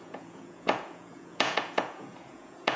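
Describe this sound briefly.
Irregular sharp clicks and knocks, some in quick runs, from a small metal gas stove burner part being handled and worked on a tabletop.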